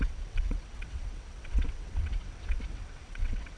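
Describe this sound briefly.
Mountain bike riding over rocky singletrack, heard through a helmet-mounted camera: irregular low thumps as the tyres hit rocks and ledges, with sharp clicks and rattles from the bike.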